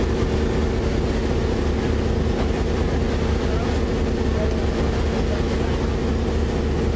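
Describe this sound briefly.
Boat engine running steadily: an unbroken, even drone with several low steady tones and no change in speed.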